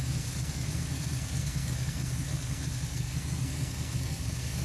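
Pontiac 455 V8 with a hydraulic roller camshaft idling steadily, a deep, evenly pulsing rumble.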